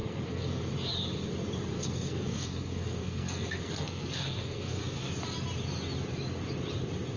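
Outdoor ambience: a steady low hum with a few short, high bird chirps now and then and faint small clicks.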